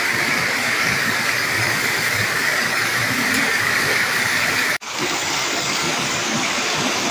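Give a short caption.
Lionel O-gauge model trains running on three-rail track: a steady rolling whir with a hiss-like edge.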